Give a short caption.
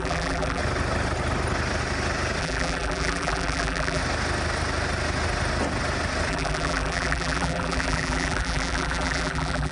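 Vehicle engine idling steadily, a loud even rumble with no change in speed.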